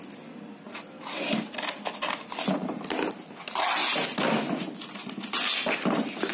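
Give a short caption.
Painted canvas being cut and ripped off a wooden stretcher frame: a run of rough tearing and scraping strokes, with small clicks and knocks between them.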